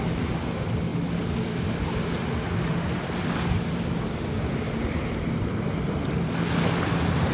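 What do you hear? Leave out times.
Personal watercraft engine running steadily, pumping water up a hose to power a flyboard, under the hiss of its water jets and surf.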